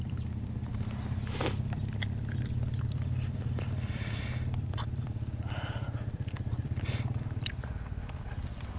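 Scattered sharp crunches and clicks of people biting and chewing a dry snack, over a steady low hum.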